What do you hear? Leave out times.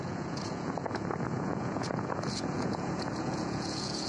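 Wind rushing over the microphone of a moving motorbike, a steady loud rush with the bike's engine running beneath it.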